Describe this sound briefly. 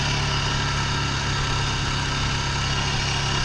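Polaris Sportsman ATV engine running steadily while riding a dirt trail, heard close up from the machine.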